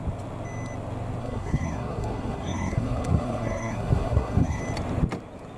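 A reversing vehicle's backup alarm beeping about once a second over a steady low engine rumble. The beeping and rumble cut off suddenly near the end.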